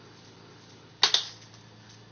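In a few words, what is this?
solenoid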